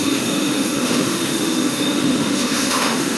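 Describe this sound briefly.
Baguette-moulding machine running steadily, its motor and rollers giving a constant mechanical hum.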